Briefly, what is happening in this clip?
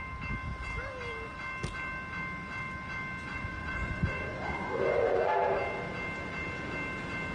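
Railway level-crossing bell ringing steadily as a steam locomotive approaches.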